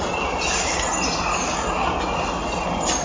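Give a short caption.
Woodland ambience.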